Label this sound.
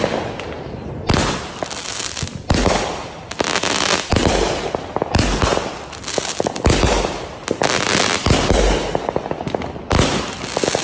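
firework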